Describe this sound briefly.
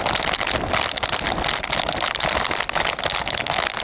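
Onboard sound of a mountain bike riding over a rough dirt and grass farm track: a steady rush of wind and tyre noise with constant rattling and knocking from the bumps.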